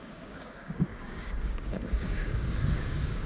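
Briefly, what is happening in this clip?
Wind buffeting a helmet-mounted GoPro's microphone as a hockey player skates, a steady low rumble with skates scraping the ice.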